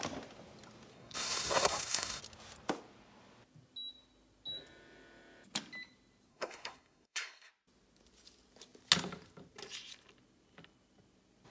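Kitchen work sounds: a rustling burst about a second in, then two short high beeps from a range hood's touch controls being pressed, and scattered clicks and knocks of utensils and dishes, the sharpest one past the middle.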